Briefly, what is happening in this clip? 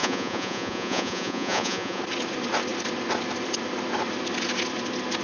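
A masking stencil being peeled by hand off a spray-painted board, with irregular crackling and rustling as the mask comes away.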